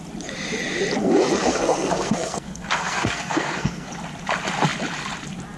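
Water sloshing and splashing in several bursts from people wading through shallow, muddy reservoir water, with a few dull thumps.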